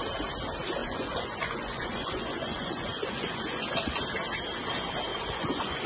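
Insects in the riverside forest buzzing steadily at a high pitch. Near the end come two short bumps and rustles of handling noise as a fishing rod is moved.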